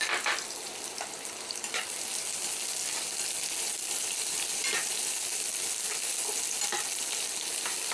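Chopped onion sizzling in hot vegetable oil in a frying pan, a steady hiss, with the spatula stirring it and now and then scraping or tapping the pan. The onion is at the start of being lightly fried.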